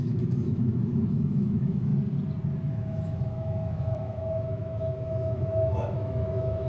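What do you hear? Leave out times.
Beatless intro of an electro track.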